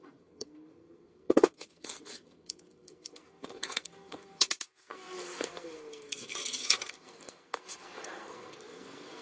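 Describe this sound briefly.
Clinks, taps and scrapes of metal parts and hand tools being handled while a cut-off saw's motor and gear housing are reassembled.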